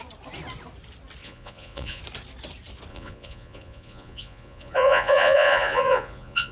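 A rooster crows once, loud and lasting about a second, starting about four and a half seconds in. Before and after it, chickens make soft clucks and short calls.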